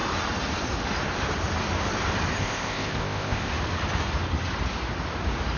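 Freight train of tank cars rolling past close by: a steady rumble and clatter of steel wheels on the rails.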